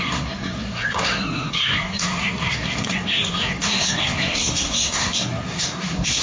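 A flock of caged budgerigars chirping and squawking continuously, with a steady low hum underneath.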